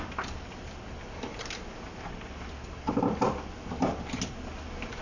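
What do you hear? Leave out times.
Light clicks and knocks of glass mosaic tile sheets being handled and pressed into thinset on the wall, the pieces clinking as they are fitted.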